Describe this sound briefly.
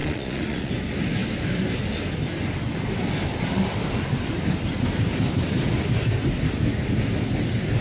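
Freight train wagons loaded with shipping containers rolling past at close range: a steady rumble of steel wheels on the rails.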